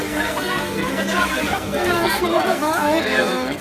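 Crowd chatter: several people talking at once, overlapping voices with no single clear speaker.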